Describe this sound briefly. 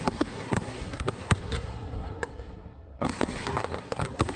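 Aerial firework shells bursting overhead in a rapid, near-continuous barrage: many sharp bangs and crackles overlapping, with a few brief lulls.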